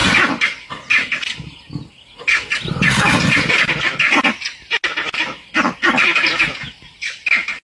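Bursts of animal noise from a leopard tussling with porcupines, the loudest near the start and again around two and a half to three and a half seconds in.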